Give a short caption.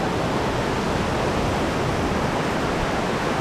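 Surf washing on a beach, with wind buffeting the microphone.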